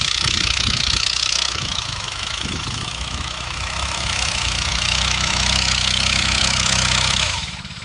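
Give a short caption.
Coleman BT200X minibike's small single-cylinder engine running as it rides through snow.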